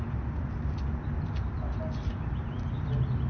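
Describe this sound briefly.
Low, steady rumble of car traffic with small birds chirping now and then.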